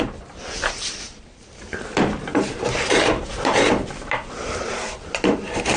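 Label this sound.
hand plane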